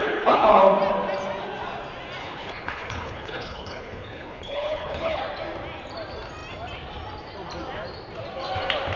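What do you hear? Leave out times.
Live gym sound of a basketball game: a basketball dribbled and bounced on a hardwood court, with players and coaches calling out.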